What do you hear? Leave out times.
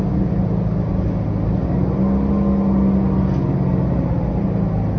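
Interior of a Nova Bus LFS articulated diesel city bus under way: the diesel engine drones steadily with road noise.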